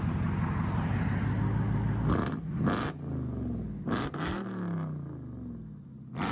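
Supercharged 6.2-litre Hemi V8 of a Dodge Charger Hellcat Redeye, on a 2.5-inch exhaust with the X-pipe, mufflers and valves deleted and the factory converters kept, being revved. It is held high for about three seconds, then let fall, followed by a few quick rev blips whose pitch drops back each time, with a short sharp burst of noise at each one.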